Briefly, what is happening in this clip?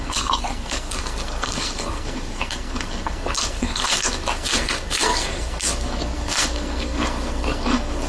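Close-up mouth sounds of biting and chewing soft mock chicken made from tofu.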